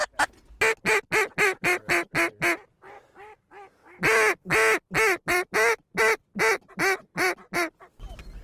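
Hand-blown duck calls quacking: a fast run of short quacks, a few soft ones, then a second run of louder, longer quacks that stops shortly before the end. It is hunters' calling to bring ducks in to the decoys.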